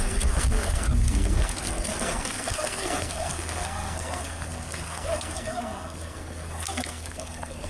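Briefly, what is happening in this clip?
Lake water splashing and sloshing around a swimming Newfoundland dog and a person wading beside it, with people's voices in the background.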